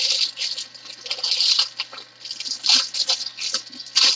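Small plastic bags of diamond-painting beads crinkling as they are handled and opened, in irregular crackly bursts with a few louder crackles.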